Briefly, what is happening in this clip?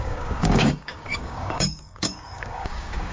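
Metal clanks, clicks and scrapes of a refrigerated shipping container's door lock handles and lock rods being worked open, irregular throughout.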